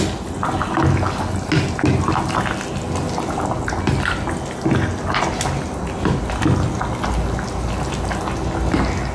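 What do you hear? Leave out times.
Noodle soup being stirred in a cooking pot: irregular clinks and knocks of a utensil against the pot, with wet dripping and sloshing of broth.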